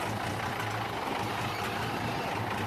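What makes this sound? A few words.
truck engine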